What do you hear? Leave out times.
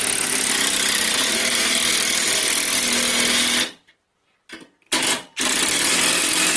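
Cordless DeWalt impact driver hammering large hex-head bolts through a TV bracket's wall plate into wall fixings. It runs in several long stretches with short pauses between them.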